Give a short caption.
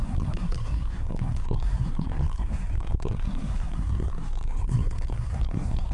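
Car driving at freeway speed, heard from inside the cabin: a steady, loud, low rumble of road and wind noise.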